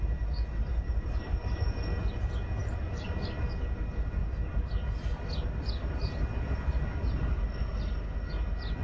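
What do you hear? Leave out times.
Union Pacific intermodal freight train rolling past, with a steady low rumble of wheels on rail and many scattered squeaks and clicks.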